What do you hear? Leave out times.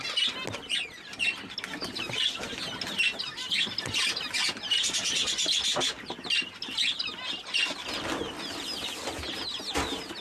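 A brood of young Pekin bantam chicks peeping constantly in short high chirps, with scratchy rustling and sharp taps as they scratch and peck in a tray of chick crumb.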